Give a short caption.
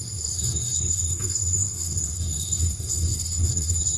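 Insect chorus: a steady high-pitched shrill with a faster pulsing chirp just below it, over a low steady rumble.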